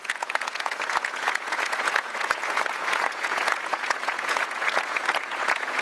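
A large crowd applauding, many hands clapping at once. The applause breaks out suddenly and keeps up at an even level.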